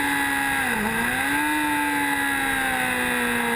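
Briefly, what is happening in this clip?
Motorcycle engine pulling steadily at a high note through the bends.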